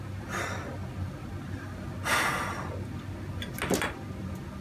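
A soft breath about two seconds in, then a few sharp clicks near the end as a soldering iron is set down on a wooden workbench, over a steady low hum.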